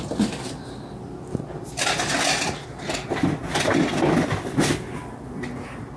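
Agitated kittens hissing and growling in a run of harsh bursts that starts about two seconds in and lasts about three seconds; the cats are worked up, tails puffed.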